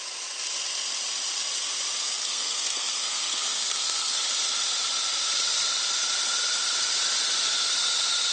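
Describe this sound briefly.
Flexwing microlight trike in flight, heard from on board: the engine and propeller whine under a steady rush of wind.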